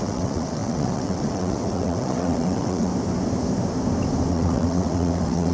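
Steady low background rumble with a faint hiss, with no distinct events standing out.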